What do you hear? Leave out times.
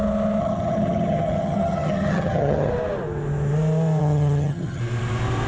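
Emax Hawk FPV racing quadcopter's brushless motors and propellers whining, heard from the onboard GoPro, the pitch rising and falling with the throttle, with wind noise rushing over the camera microphone.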